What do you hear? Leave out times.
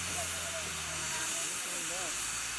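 Steam hissing steadily from Western Maryland 734, a 2-8-0 steam locomotive, as it vents steam on the turntable.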